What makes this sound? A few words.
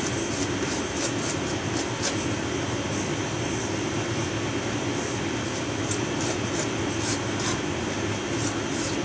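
paintbrush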